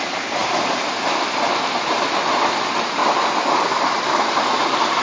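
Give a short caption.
Waterfall rushing.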